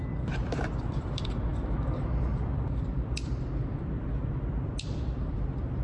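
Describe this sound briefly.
Butane hissing as a refill can is pressed onto the fill valve of a Steinel butane soldering iron.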